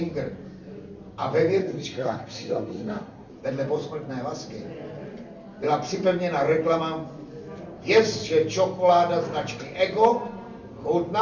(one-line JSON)
{"title": "Na hrázi, Noc Literatury", "date": "2011-05-11 21:15:00", "description": "Ladislav Mrkvička čte ve Výčepu vína U Hrabala úryvek z knihy V rajské zahradě trpkých plodů o Hrabalovi a jeho životě v Libni od Moniky Zgustové . Noc literatury změnila na jeden večer pusté ulice kolem Palmovky v živou čvrť plnou lidí kvačících z jednoho místa čtení na druhé.", "latitude": "50.11", "longitude": "14.47", "altitude": "191", "timezone": "Europe/Prague"}